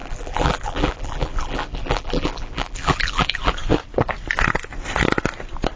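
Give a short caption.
Crunching and chewing of frozen foam ice, close to the microphone: dense, rapid crackling crunches as the frozen block is bitten and chewed.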